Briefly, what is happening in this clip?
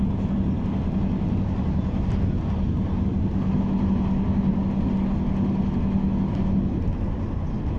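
Car driving along a road, heard from inside: steady engine and tyre hum.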